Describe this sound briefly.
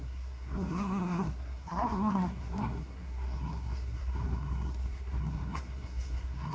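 Lakeland terriers growling in play as they wrestle.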